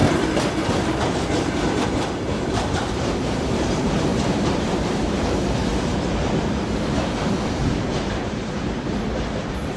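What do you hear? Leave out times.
Loaded freight train's hopper wagons rolling past, wheels clicking steadily over the rails.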